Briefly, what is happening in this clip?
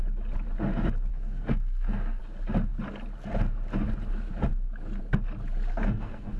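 Wind buffeting the microphone as a low, heavy rumble, with water slapping and splashing against the hull of an Optimist dinghy sailing in choppy water: many short, irregular knocks and splashes throughout.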